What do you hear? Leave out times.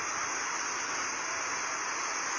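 Rain-swollen muddy stream rushing in a steady, unbroken flow.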